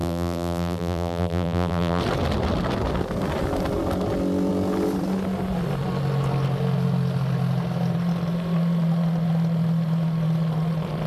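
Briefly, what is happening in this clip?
Motorcycle engine running under way.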